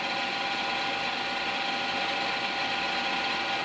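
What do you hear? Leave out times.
Converted E1N metal lathe running steadily while turning a workpiece under CNC control: a continuous mechanical whir from the spindle drive and gears, with a few held tones.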